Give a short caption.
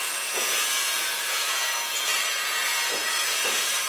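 CN train 511E rolling past with its steel wheels grinding and squealing on the rails: a loud, continuous metallic rubbing with thin high squeals running through it and an occasional knock.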